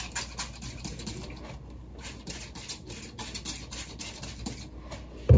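Plastic trigger spray bottle misting water in a quick run of short squirts, several a second, each a brief hiss. A loud dull thump near the end.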